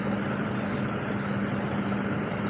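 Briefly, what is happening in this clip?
Steady machine hum with hiss and a constant low tone, unchanging throughout.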